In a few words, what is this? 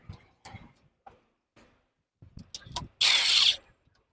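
impact wrench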